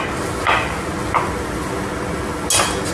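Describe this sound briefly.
Chef's knife chopping through soft mango onto a wooden cutting board: five evenly spaced chops.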